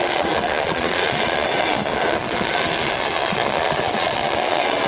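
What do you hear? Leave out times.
Train of passenger coaches passing close by at speed: loud, steady noise of the wheels running on the rails.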